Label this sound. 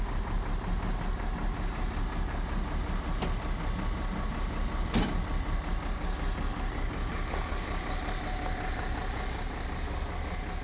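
truck engine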